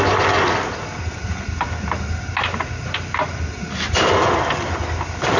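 Carroll-Jamieson engine lathe's geared headstock running with the chuck turning, then running down about half a second in. Several sharp clicks and clunks of gear-shift levers being moved follow, and the headstock starts up again about four seconds in.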